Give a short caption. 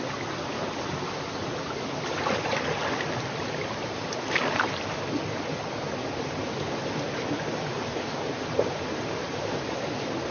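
Steady rush of a shallow stream running over rocks.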